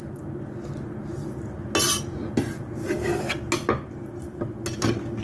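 Kitchen clatter of a knife and cut tomato pieces on a wooden chopping board and into a ceramic bowl: about half a dozen scattered sharp knocks and clinks, the loudest about one and a half and three and a half seconds in, over a steady low hum.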